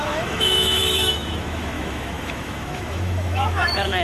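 A car horn sounds once, a short two-tone blast lasting under a second, over a steady low engine rumble. Voices call out near the end.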